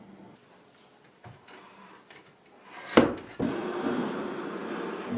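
A wood-framed sofa being moved: a sharp knock, then about two seconds of the sofa sliding and scraping across the floor, ending in a bump and a small click.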